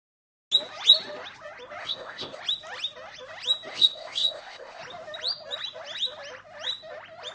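A small animal squeaking: a quick run of short, high squeaks, each sliding downward, about three a second, starting about half a second in.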